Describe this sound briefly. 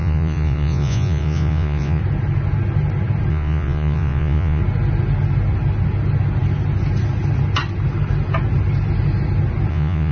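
A metal spoon stirring a thick, oily paste in a glass bowl.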